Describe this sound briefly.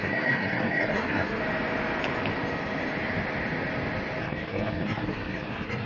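Electric-hauled passenger train of green coaches rolling past at speed: a dense, steady rail rumble with several held whining tones.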